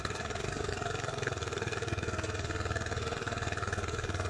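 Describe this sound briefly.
Yamaha Serow single-cylinder four-stroke motorcycle engine running through a homemade tin-can extension taped onto its muffler.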